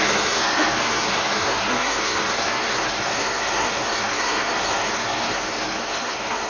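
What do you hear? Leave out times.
Two Boucher 2100 standard gauge tinplate locomotives pulling a freight train on tinplate track: a steady rushing rattle of motors, gears and wheels.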